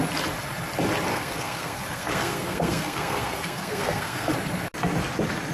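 Small tube pasta and vegetables sizzling in a nonstick frying pan while a wooden spatula stirs them, with a steady hiss and scattered light scrapes and clicks against the pan.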